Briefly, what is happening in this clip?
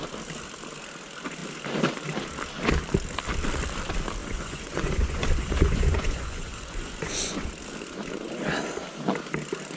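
Mountain bike ridden downhill on a snow-covered forest trail: tyres hissing and crunching through snow and the bike rattling over bumps, with low wind rumble on the action camera's microphone that swells several times.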